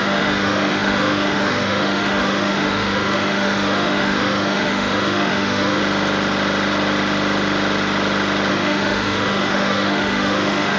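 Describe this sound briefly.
Small crawler dozer's engine idling steadily, with an even, unchanging hum.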